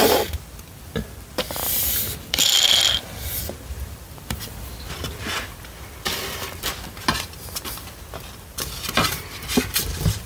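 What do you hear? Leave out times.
Irregular clicks, knocks and scraping as a 3D-printed plastic tripod shoe and a wooden board are handled and fitted together on a tabletop, with quiet gaps between.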